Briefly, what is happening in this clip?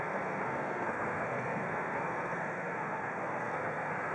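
Steady drone of a river push boat's diesel engine with the wash of its barge convoy, growing slowly louder as it passes.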